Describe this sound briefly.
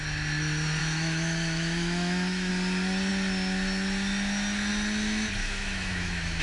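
Race car engine heard from inside the roll-caged cockpit, accelerating hard.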